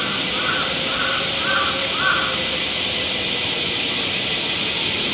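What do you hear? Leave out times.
Steady, high, pulsing drone of a summer cicada chorus.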